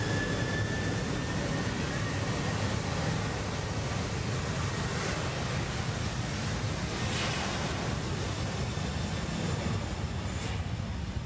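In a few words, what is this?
jet engine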